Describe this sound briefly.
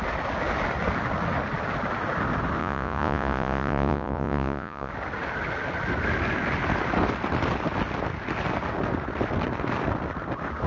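Wind buffeting the microphone of a camera carried on a moving motorcycle, over the motorcycle's running engine and road noise.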